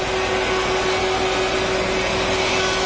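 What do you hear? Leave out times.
Four-sided planer (moulder) running steadily, a loud machine hum with a constant tone held throughout.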